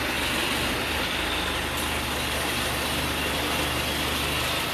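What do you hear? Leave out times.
ACE 12XW hydra crane's diesel engine running steadily while its boom swings.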